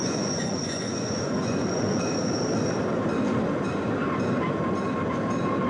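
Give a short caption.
Narrow-gauge steam train running, heard from an open wagon within the train: a steady rumble and rattle of wheels and wagons. High-pitched wheel squeal comes and goes as the train takes a curve.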